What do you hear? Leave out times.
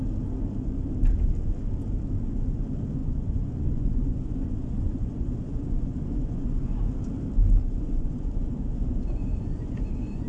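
A car driving along a road, heard from inside the car: steady low rumble of tyres and engine, broken by a few short knocks as it goes over bumps.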